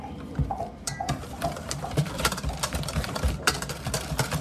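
Wire balloon whisk stirring thick hollandaise sauce in a stainless steel mixing bowl. The wires tick and scrape irregularly against the metal from about a second in.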